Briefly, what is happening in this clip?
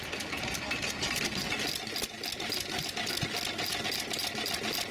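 Antique single-cylinder stationary gas engines with big flywheels running, a quick, even rhythmic beat of sharp clicks and exhaust chuffs.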